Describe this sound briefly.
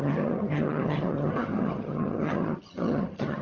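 A litter of Jagdterrier puppies growling in play as they wrestle and tug over a rag, a near-continuous, rising-and-falling growl broken by many short sharp sounds.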